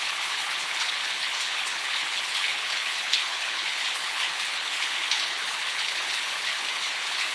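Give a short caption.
Steady rainfall: an even hiss of rain on a surface, with scattered single drops ticking a little louder here and there.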